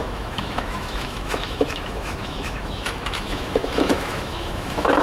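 Sparse small clicks and taps of gloved hands disconnecting the wiring from the engine's starter, with a short rustling scrape near the end.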